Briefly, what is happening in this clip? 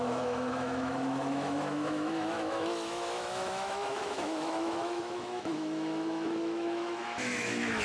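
Porsche 991.2 GT3 Cup's 4.0-litre flat-six race engine at full throttle. Its pitch climbs again and again under acceleration and drops sharply at each gear change or lift as the car passes.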